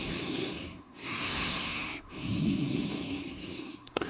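A person breathing audibly through the nose close to the microphone: three faint, hissy breaths of about a second each, with short pauses between them and a softer one near the end.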